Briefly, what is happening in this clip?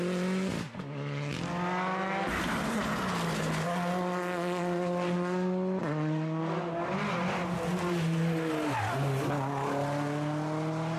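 Rally cars, among them a Hyundai i20 R5 and a Suzuki Swift, at full throttle through tarmac bends. The engine pitch climbs, drops and climbs again as the cars shift up and down through the gears.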